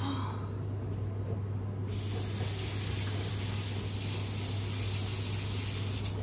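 Kitchen tap running into the sink: a steady rush of water that starts about one and a half seconds in and cuts off shortly before the end, over a steady low hum.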